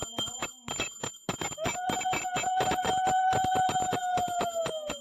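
Brass puja handbell rung fast and without a break. From about two seconds in, a conch shell is blown in one long steady note that sags in pitch as it dies away shortly before the end.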